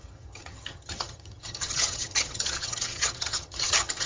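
A trading-card pack wrapper being torn open and crinkled by hand: a run of crackling, rustling tears that starts about half a second in and is fullest in the second half.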